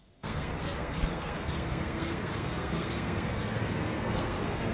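Outdoor ambience: birds chirping, a run of short falling chirps, over a steady background hiss, after a brief silent gap at the start.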